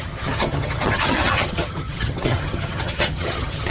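Packing tape being pulled off a cardboard comic mailer, with scraping and rustling handling noises and a few sharp clicks.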